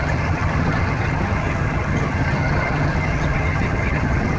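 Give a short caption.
Lorry engine and road noise heard from inside the cab while driving: a steady low rumble with a faint steady high whine.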